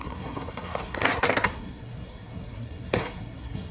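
Packaging and a cable being handled: a short patch of rustling and small clicks about a second in, then a single sharp click near the end.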